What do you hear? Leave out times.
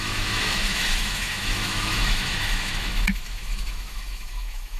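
Motocross bike engine revving up and down as it is ridden hard over a rough dirt trail, heard from the rider's helmet with a heavy low rumble.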